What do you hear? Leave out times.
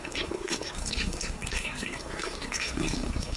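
Kittens eating wet food: quick wet chewing and smacking clicks, with a low purring hum beneath.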